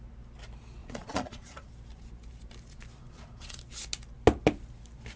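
Trading cards being handled on a tabletop: soft rustling and shuffling, with two sharp clicks close together about four and a half seconds in, over a steady low hum.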